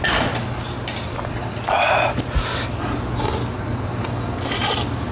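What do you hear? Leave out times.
Eating noodle soup: a metal ladle clinks sharply against the ceramic bowl a couple of times.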